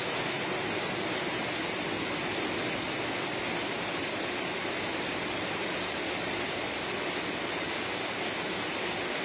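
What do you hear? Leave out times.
Heavy rain falling steadily, an even unbroken hiss of rain on the porch's corrugated metal roof.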